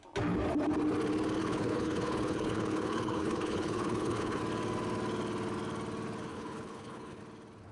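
Two-stage air compressor with a 220-volt electric motor starting up suddenly about half a second in and running steadily, growing fainter over the last few seconds until only a low hum is left.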